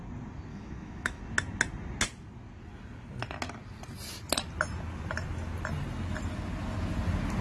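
Claw hammer striking a stainless steel exhaust silencer insert: four sharp metallic strikes with a short ring about one to two seconds in, then a few lighter knocks. A low engine rumble builds near the end.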